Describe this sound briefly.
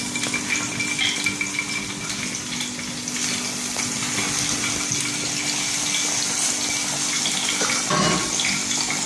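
A pot of taro boiling on a gas stove beside a pan of hot ghee, making a steady bubbling hiss.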